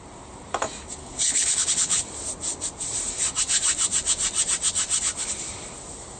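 Quick, rhythmic rubbing strokes, several a second, cleaning up a small plastic model-kit part. There is a light click about half a second in, and the strokes stop about two-thirds of the way through.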